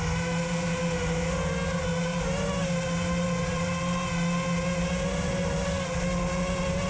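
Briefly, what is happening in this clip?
Racing quadcopter's EMAX RS2306 2400kv brushless motors and propellers whining, heard from the onboard camera, holding a nearly steady pitch with small wobbles.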